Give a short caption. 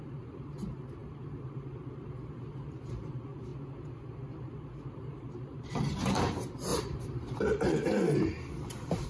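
Camera being handled and moved: fabric rubbing over the microphone and heavy handling bumps.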